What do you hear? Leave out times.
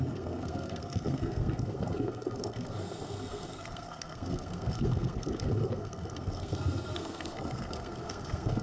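Scuba diver breathing through a regulator underwater.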